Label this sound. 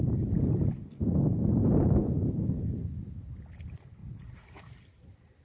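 wind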